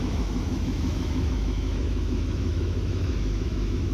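High-pressure car-wash wand spraying a steady jet of water onto a car's wheel and wheel arch, a continuous hiss over a low rumble.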